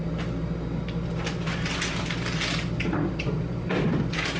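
Groceries being handled and put into a Whirlpool mini fridge, with packaging rustling and light clicks, and the fridge door opening. There is one sharp knock about four seconds in, over a steady low hum.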